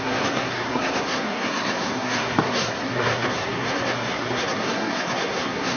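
Pencil writing on paper: a run of faint, short scratching strokes as a column of letters is written.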